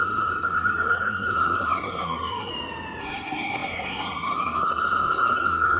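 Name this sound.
siren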